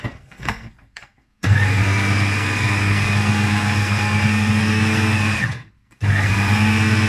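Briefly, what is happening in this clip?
Electric food processor chopping raw beetroot, garlic and nut butter: a few knocks and clicks.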